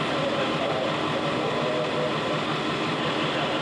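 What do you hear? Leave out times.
An ambulance's engine idling steadily at close range, an even hum.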